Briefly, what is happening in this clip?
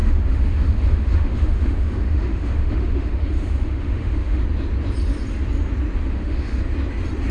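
Diesel freight train running, a steady deep rumble.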